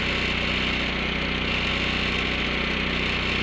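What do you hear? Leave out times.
Engine-driven portable high-pressure air compressor running steadily while it fills a paintball air tank through its fill hose, a hiss over the drone of the engine and pump.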